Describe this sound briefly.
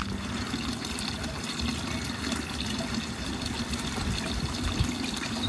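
Water trickling steadily, like a small brook or runoff.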